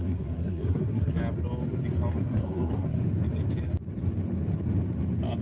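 Steady low road and engine rumble inside a Hyundai i20's cabin while it cruises on an expressway.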